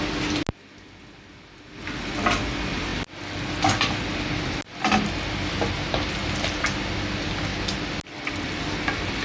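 A slotted spoon clicks and scrapes against a pot and a steel plate as boiled chicken pieces are lifted out of the stock and laid down, over a steady hiss. The sound drops out abruptly several times.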